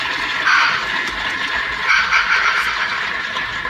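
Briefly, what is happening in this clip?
OO gauge model diesel locomotive running through a scissors crossover.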